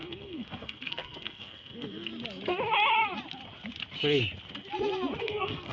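A herd of goats bleating repeatedly as they move past, several overlapping calls with the loudest about three seconds in.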